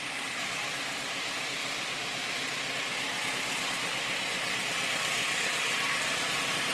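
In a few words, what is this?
train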